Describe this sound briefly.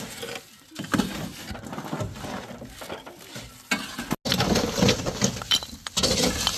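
Metal shovels scraping along a pickup truck's steel bed and scooping a loose, gravelly load, with repeated clinks and scrapes.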